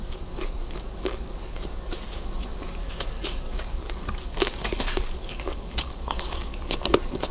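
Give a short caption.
Close-miked eating sounds.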